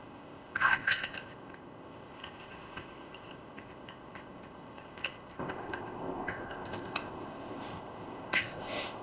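Kitchenware clinking, a utensil knocking against a glass bowl: a few light clinks about half a second in and one sharp clink about eight and a half seconds in, with a soft steady hiss starting about five and a half seconds in.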